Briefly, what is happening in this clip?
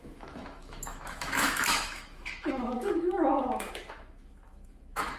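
Plastic dog treat puzzle clacking on a hardwood floor as a dog noses and paws at its lids and sliding pieces: an irregular string of sharp clicks and knocks.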